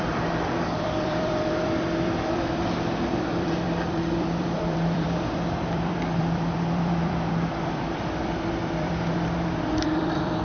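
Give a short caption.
Long-reach crawler excavator's diesel engine running at a steady speed as it digs sand out of the canal, a continuous low hum over a haze of street traffic.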